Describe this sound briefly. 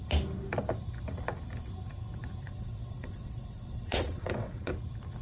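Irregular sharp clicks and snaps from a suction cup and a thin opening tool prying a cracked iPhone display off its frame, over a steady low hum.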